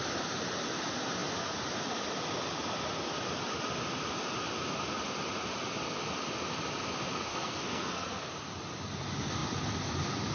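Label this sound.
waterfall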